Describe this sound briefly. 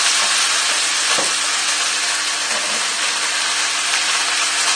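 Broccoli, onion and freshly added peppers sizzling in oil in a wok on high heat, a steady hiss.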